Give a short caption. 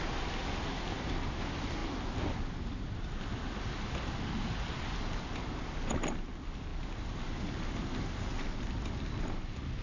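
Wind buffeting the microphone during a bicycle ride, a steady loud low rumble.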